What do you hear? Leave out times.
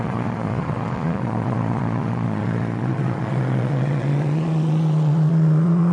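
A car engine pulling under steady acceleration.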